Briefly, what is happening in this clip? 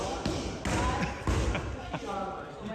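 Gloved strikes smacking into handheld focus mitts during kickboxing pad work.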